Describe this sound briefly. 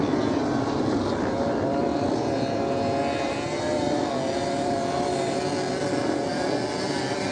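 Several motorcycle engines running and revving as the bikes race over the sand, the pitch wavering up and down as they accelerate and ease off. The engines keep going the whole time, mixed into a steady rushing noise.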